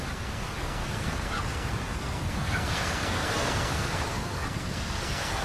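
Sea surf and wind at the shore: a steady rushing noise that swells a little in the middle, with a few faint short squeaks.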